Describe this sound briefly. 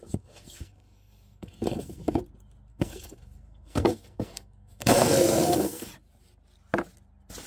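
Sturdy interlocking wooden pieces being handled, knocked and pulled at by hand: irregular sharp knocks and scrapes.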